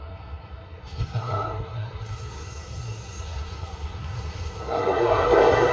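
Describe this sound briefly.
Norfolk Southern diesel locomotive's air horn sounding a series of blasts, one of them short.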